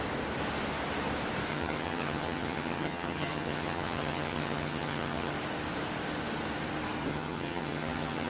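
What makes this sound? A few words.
rapids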